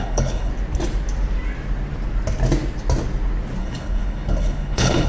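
A metal spoon stirring sliced, boiled bamboo shoots in a stainless steel mixing bowl, mixing in the seasonings. The spoon clinks and scrapes against the bowl at irregular moments, with a loud clink at the start and the loudest about five seconds in.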